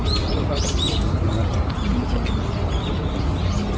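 Small birds chirping in short high notes, a few at a time, over a steady low background rumble.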